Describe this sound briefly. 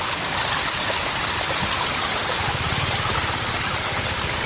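Floodwater spilling over the broken edge of a road and trickling down the cut bank into the muddy runoff: a steady flow of running water.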